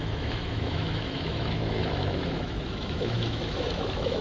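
Radio-controlled model tug boat cruising on a pond: a steady wash of water from its hull and wake over a low, even hum.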